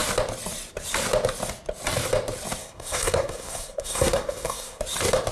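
Onion being sliced thin on a De Buyer Swing mandoline: the food holder pushed back and forth over the straight blade, a rasping slice with a knock about once a second.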